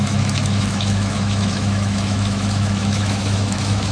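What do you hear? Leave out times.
Chicken pieces and mushrooms sizzling in a frying pan as cream is stirred in with a wooden spatula, over a steady low hum.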